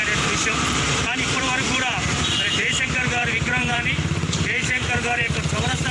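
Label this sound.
vehicle engine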